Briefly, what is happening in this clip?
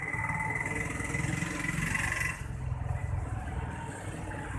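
Street traffic: a motor vehicle running close by.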